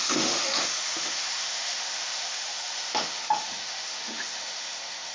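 Browned onions and garlic-ginger paste sizzling in hot ghee in a pan while being stirred, with the spoon knocking against the pan a few times. The sizzle slowly dies down, and the two sharpest knocks come a little past the middle.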